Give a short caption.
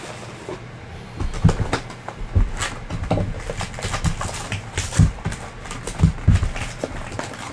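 Foil trading-card pack wrappers crinkling and tearing as packs are opened by hand.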